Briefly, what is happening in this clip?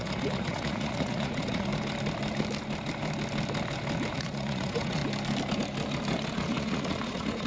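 Mercury 9.8 Sea Pro two-stroke outboard idling steadily with its lower unit in a tub of water, the water churning and bubbling around the leg.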